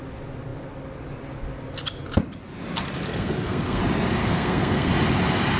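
Oxy-acetylene torch with a rosebud heating tip being lit: a few sharp clicks about one and a half seconds in and a pop as the gas catches, then the steady rushing of the flame, which grows louder and holds.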